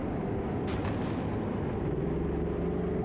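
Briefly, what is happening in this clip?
Go-kart engine running steadily at speed, heard from the driver's seat.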